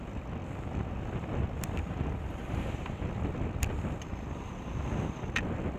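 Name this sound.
wind noise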